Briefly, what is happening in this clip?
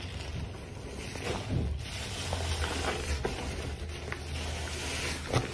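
Rubber-gloved hands squeezing and kneading a soapy sponge in thick detergent foam: wet squelching and rubbing of suds, coming in uneven swells.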